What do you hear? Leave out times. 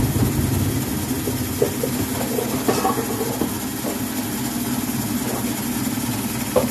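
Metal lathe running steadily with a constant hum.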